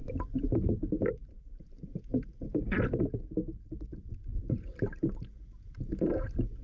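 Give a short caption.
Muffled underwater water noise: an irregular low rumbling wash with knocks and sloshing as the snorkeler moves through shallow water, with a few brief louder surges.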